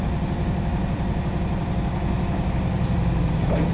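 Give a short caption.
Heavy diesel engine idling steadily.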